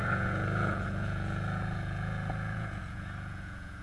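Side-by-side rally UTV engine running under power as the vehicle passes close by and drives away, loudest about a second in and fading over the last second.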